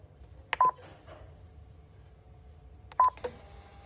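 Mindray BeneHeart D3 defibrillator giving two short beeps about two and a half seconds apart, each starting with a click, as its user self-test finishes.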